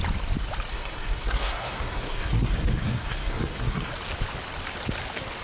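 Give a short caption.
River water rippling and gurgling over a shallow riffle close to the boat.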